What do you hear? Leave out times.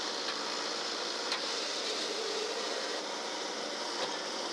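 JCB 3DX backhoe loader's diesel engine and hydraulics running steadily while the backhoe digs and lifts soil.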